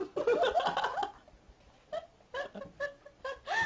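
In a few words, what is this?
laughter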